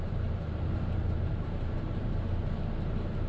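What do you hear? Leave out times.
Mercedes-Benz OF 917 medium bus's diesel engine running, heard from inside the driver's cab as a steady low rumble while the bus creeps along at walking pace.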